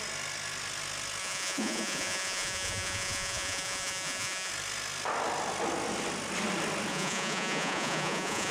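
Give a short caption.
CO2 laser cutting machine running with its exhaust fan while cutting PVC carpet: a steady low machine hum.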